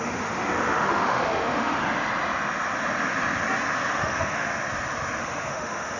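Road vehicle noise: a steady rush of engine and tyre sound that swells about a second in and slowly fades.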